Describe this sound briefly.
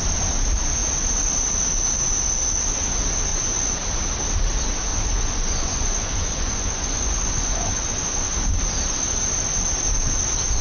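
Steady, unbroken high-pitched drone of an insect chorus from the summer fields and woods, with a low, uneven wind rumble underneath.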